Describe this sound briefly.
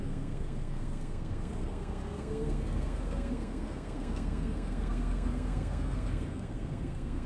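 Scania OmniLink city bus running.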